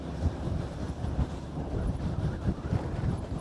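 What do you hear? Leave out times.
Steady wind rumble on the microphone, with tyre noise on wet pavement, while riding an electric moped.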